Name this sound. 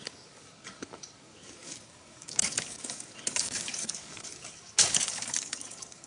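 dry brush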